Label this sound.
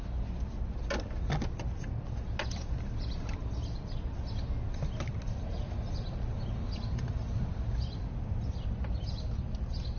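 hand tools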